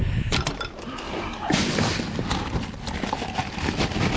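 Rummaging through a dumpster: irregular knocks and thuds of items being picked up and shifted, with a longer scraping rustle about two seconds in.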